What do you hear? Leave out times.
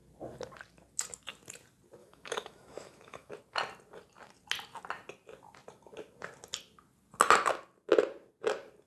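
Edible chalk being bitten and chewed close to the microphone: a dense run of crisp crunches.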